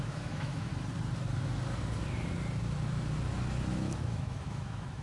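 A low steady rumble like a vehicle engine running in the background, fading out about four seconds in. There is a sharp click at the very start and a few faint ticks.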